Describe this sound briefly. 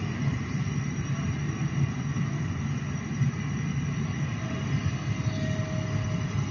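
Kobelco hydraulic excavator's diesel engine running steadily as the machine digs the canal, an even low drone.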